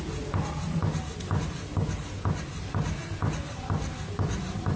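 Pen on paper drawing a row of small arches, faint: a light scratch with each stroke, about two a second, evenly paced.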